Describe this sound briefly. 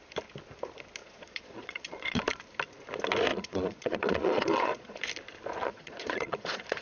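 Underwater recording through a camera housing.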